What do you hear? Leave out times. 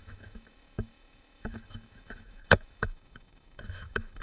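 Handling noise from a handheld camera carried on foot: irregular sharp knocks and rubbing over a low rumble.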